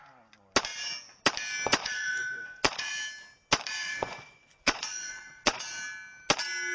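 A pistol fired at steel plate targets: about nine sharp shots, roughly one every three-quarters of a second, each followed by the ringing clang of a struck steel plate.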